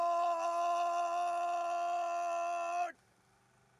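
A single loud, long horn-like note held perfectly steady in pitch, cutting off abruptly about three seconds in with a slight drop at the end.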